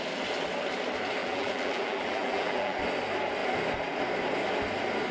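Thermomix food processor running at speed 5, its blade grinding a dry mix of pine nuts and spices in the steel bowl with a steady, very loud noise. This is the early chopping stage: the noise changes once the mix is ground.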